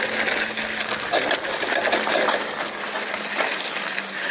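Mountain bike rolling over a gravel trail: a steady crunch of tyres on loose stones, with several short knocks and rattles from the bike going over bumps.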